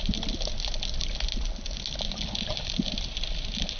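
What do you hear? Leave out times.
Underwater ambience picked up by a submerged camera: a steady wash of water noise with a low rumble and many scattered faint clicks and crackles.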